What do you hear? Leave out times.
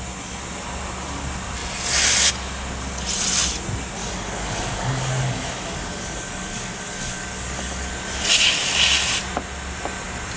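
Aerosol can of white lithium grease hissing through its straw in about seven short bursts, lubricating the upper control arm joint of a Ford Fusion's front suspension against creaking. A steady low hum runs underneath.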